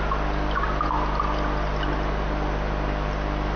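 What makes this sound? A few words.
pouring liquid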